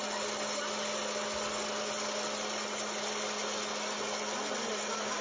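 Electric popcorn machine running with a steady motor hum.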